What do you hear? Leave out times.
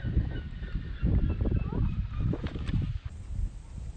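Wind buffeting the camera microphone in irregular gusts.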